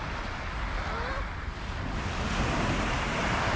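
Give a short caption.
Small Mediterranean waves breaking and washing up a sand-and-pebble shore.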